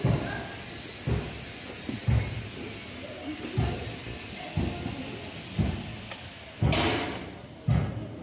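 Spanner work on a bolt of a stripped-down Maruti Gypsy engine: a string of metal clicks and knocks about once a second, then two louder, harsh scraping noises, one about six and a half seconds in and one near the end.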